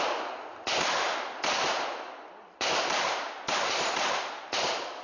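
Ruger .22 pistol firing seven shots in quick, uneven succession, each sharp crack followed by a long echo trailing off.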